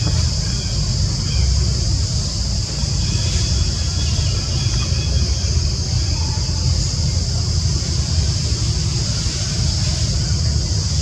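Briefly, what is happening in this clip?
A steady high-pitched insect drone over a constant low rumble, with faint brief chirps here and there.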